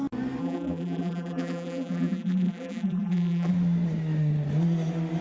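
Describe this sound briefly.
Rally cars' engines at full throttle through tight hairpin bends. The engine note climbs and drops back again and again as the drivers rev through the gears, lift and brake for the corners.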